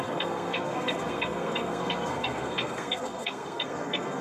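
A vehicle's turn-signal indicator ticking steadily, about three ticks a second, signalling to overtake. The steady hum of the engine and road is heard under it inside the cab.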